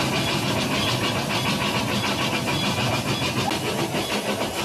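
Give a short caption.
Toy train set running past on its track, its wheels clattering in a fast, even rhythm.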